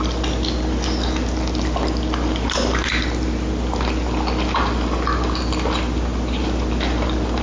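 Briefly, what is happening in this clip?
Close-up chewing of a chicken wing dipped in ranch.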